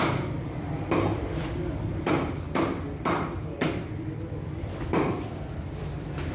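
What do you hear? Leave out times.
Meat cleaver chopping goat meat on a wooden chopping block.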